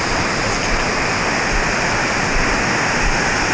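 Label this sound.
creek water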